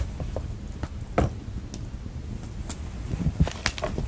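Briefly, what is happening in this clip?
Wood being worked with an axe: scattered single knocks and cracks at irregular intervals.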